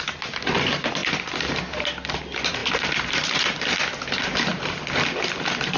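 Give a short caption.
Rustling and crinkling of baby items and their plastic wrapping being handled and packed into a quilted fabric bag.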